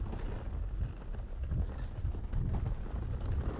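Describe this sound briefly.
Mountain bike descending a rough dirt trail, heard from a rider-mounted action camera: a heavy low rumble of wind buffeting the microphone, with constant clattering and rattling of the bike over roots and rocks.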